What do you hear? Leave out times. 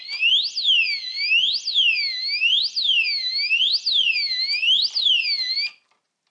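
REAPP alarm disc lock's built-in siren going off as the armed lock on the motorcycle's brake disc is handled.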